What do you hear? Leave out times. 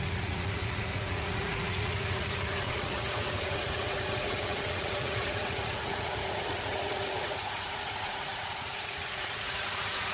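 Ram 1500's 5.7 Hemi V8 running at raised revs.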